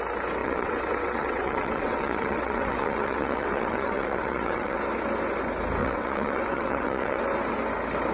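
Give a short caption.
Tractor engine running while pulling a round baler through straw, the baler's pickup and chamber working.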